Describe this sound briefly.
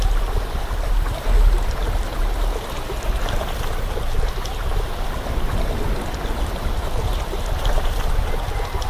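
Steady outdoor water-and-wind ambience: an even rushing noise with a strong low rumble that does not change.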